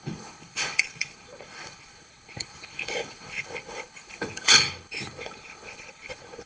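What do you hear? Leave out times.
Irregular metal clinks and knocks of parts and hardware being hand-fitted to a motorcycle engine and frame.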